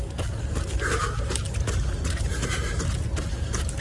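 Wind rumbling on the microphone of a camera held at arm's length by a runner, with crackling and rustling of clothing and his breathing during the run.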